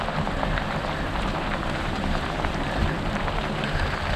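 Heavy rain falling on a rocky riverbank: a steady hiss of rain thick with small, quick taps of drops.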